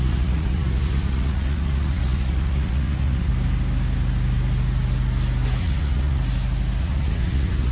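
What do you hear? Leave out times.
Engine of a trailer-mounted washing rig running steadily with a low, even hum, under the constant hiss of a hose wand spraying bleach and soap solution onto concrete to kill mold and mildew; the hiss brightens now and then as the spray shifts.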